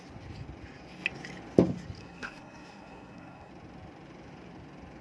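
Pliers forcing apart the plastic casing of a phone charger: a few small clicks and scrapes, and one sharp crack a little over one and a half seconds in.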